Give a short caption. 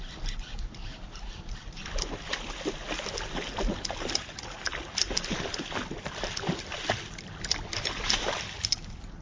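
A hooked salmon splashing and thrashing at the surface in bursts with short pauses.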